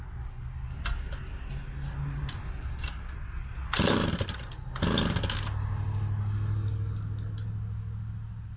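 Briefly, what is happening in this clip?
McCulloch Pro Mac 700 two-stroke chainsaw: after some clicks and a few short loud bursts.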